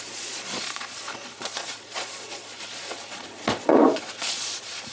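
A tabletop being wiped by hand, with a soft steady rubbing for the first few seconds. This is followed by a sharp knock and then a short pitched sound, the loudest thing here, before it goes quiet near the end.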